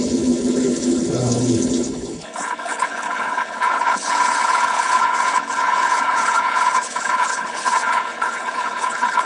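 Kitchen tap running while hands rub and rinse an unglazed clay pot lid under the stream, a steady water hiss with rubbing on the clay.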